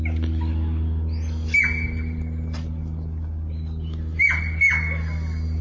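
Herding whistle blown as commands to a sheepdog working sheep: three short, high, steady blasts, one about one and a half seconds in and two in quick succession near the end.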